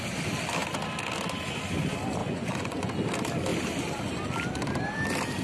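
Wooden rowing boat under oar: the bamboo oar knocking and creaking against the wooden boat with each stroke, over a steady din of river water and boat traffic.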